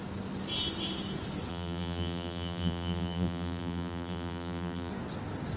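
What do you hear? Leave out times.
City street ambience: a steady low hum of traffic and engines, with a few short bird chirps.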